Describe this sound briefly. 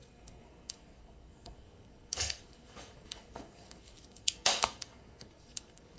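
Screwdriver prying open the plastic case of a laptop battery pack clamped in a vise: irregular sharp cracks and clicks as the case is forced apart.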